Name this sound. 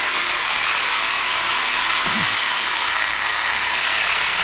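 machine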